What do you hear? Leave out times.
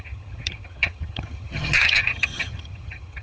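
Fly reel's click-and-pawl ratchet clicking in three short bursts, with scattered single ticks between them.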